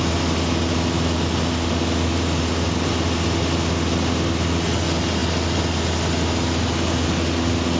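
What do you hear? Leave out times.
Cabin sound of a single-engine propeller light aircraft in level cruise: a steady low drone from the engine and propeller with a hiss of airflow over it, unchanging throughout.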